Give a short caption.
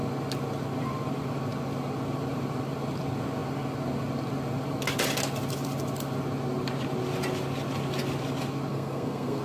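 A steady low hum.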